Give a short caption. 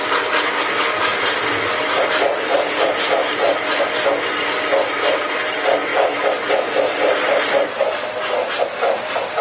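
Model steam locomotive running around a toy train layout, with a steady rhythmic chuffing over the rumble and hiss of the train on the track.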